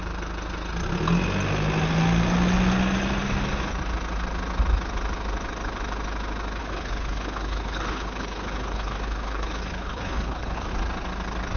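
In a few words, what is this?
engine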